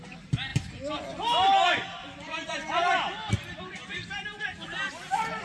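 A football being kicked: sharp thuds about half a second in, a quick second one just after, and another about three and a half seconds in. Voices call out loudly between the kicks.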